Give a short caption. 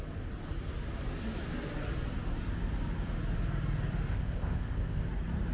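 Street traffic: motor vehicles running close by.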